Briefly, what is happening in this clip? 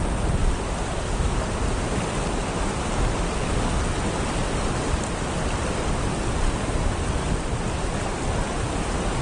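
Mountain stream flowing over a stony bed and small rapids, a steady, unbroken sound of running water.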